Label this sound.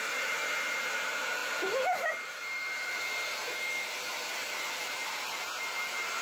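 hair dryer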